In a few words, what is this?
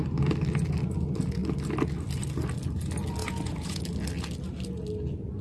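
metal charms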